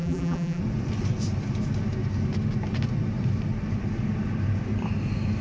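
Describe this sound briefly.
Steady cabin noise of an Airbus A350-900 in descent, heard from a window seat: a low rumble of airflow and its Rolls-Royce Trent XWB engines.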